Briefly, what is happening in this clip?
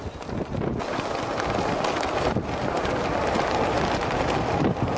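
Wind buffeting the microphone: a steady rushing noise that dips and swells.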